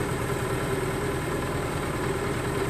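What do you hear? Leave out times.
Diesel engine of a tractor-based backhoe loader running steadily while the bucket digs a trench.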